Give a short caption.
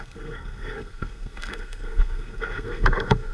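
Uneven low rumble on the helmet-camera microphone with knocks and rattles as a fallen dirt bike is grabbed and handled.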